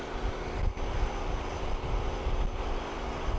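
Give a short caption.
Boat diesel engine running steadily at close range.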